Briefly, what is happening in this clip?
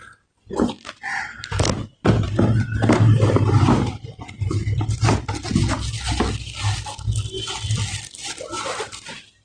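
Cardboard box and plastic wrapping handled and torn open, in short bursts with brief pauses.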